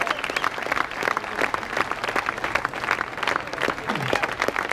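Crowd applauding: many hands clapping in a dense, unbroken patter.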